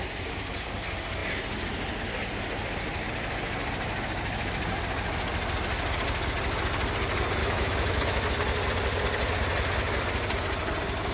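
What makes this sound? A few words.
truck engine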